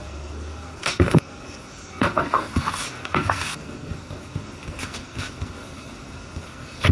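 Pen scratching across paper in a planner, with a few sharp clicks and knocks from things handled on a desk; the loudest knock comes near the end.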